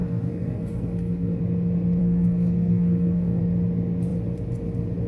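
Steady low machine hum, like a fan or air-conditioning unit running, holding one even tone throughout, with a few faint ticks.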